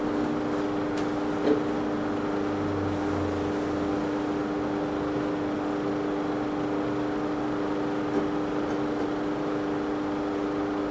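Steady room hum: a constant drone with a few even tones over a soft hiss, with a faint tick about two seconds in and again near the end.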